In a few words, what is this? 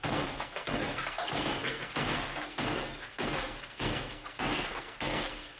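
hammer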